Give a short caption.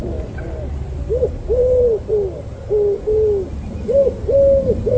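A pigeon cooing.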